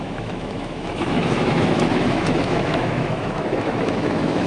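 Belanger Kondor KL2 touchless car wash spraying surface protectant onto a car, the spray drumming on the roof and glass and heard from inside the cabin. It grows louder about a second in and stays steady.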